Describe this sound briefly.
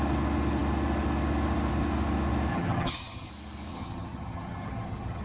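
Diesel engine of a 2000 Mack RD6905 dump truck running while its dump bed is raised and lowered.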